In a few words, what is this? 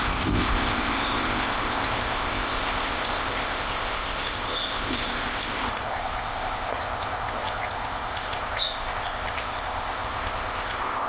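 stream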